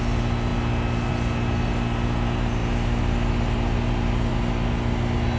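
Amana air conditioner's outdoor condensing unit running with a steady, unchanging hum.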